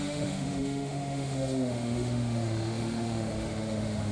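Jeep Wrangler JK engine revving under load while crawling up a steep dirt climb. The engine note rises and falls with the throttle over the first couple of seconds, then settles to a steadier, lower note.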